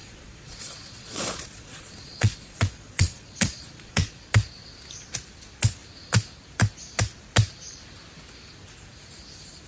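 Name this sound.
machete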